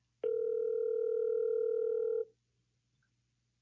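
Telephone ringback tone of an outgoing call, heard through a phone's speaker: one steady ring of about two seconds, starting about half a second in.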